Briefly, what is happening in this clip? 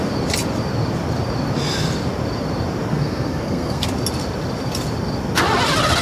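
A car engine running steadily, heard from the driver's seat.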